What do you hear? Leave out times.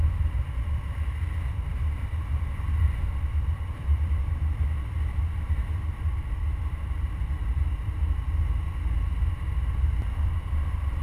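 Wind and road noise on a camera mounted at the front grille of a moving car: a steady low rumble with a faint steady whine above it.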